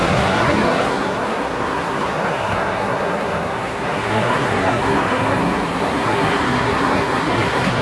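Small sea waves washing onto a beach, a steady rush that slowly swells and eases.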